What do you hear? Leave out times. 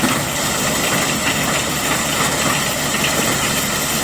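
Gunung Biru corn combine harvester at work in standing corn: its engine running steadily under the clatter of the corn header as it takes in the stalks.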